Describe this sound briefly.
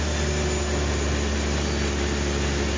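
Large vertical band sawmill running steadily, a deep even machine hum with a regular low pulsing throughout.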